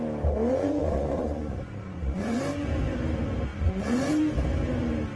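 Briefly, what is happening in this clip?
Mk5 Toyota GR Supra engine and exhaust revved over and over.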